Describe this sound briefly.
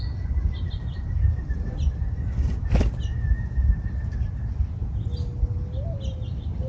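Backyard birds chirping: many short, high chirps scattered throughout.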